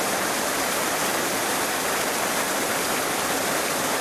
Vernet Les Bains - Cascade des Anglais.
Minidisc recording from 2000.